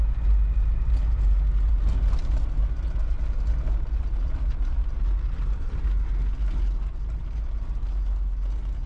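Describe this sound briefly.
A 1987 Toyota Land Cruiser driving.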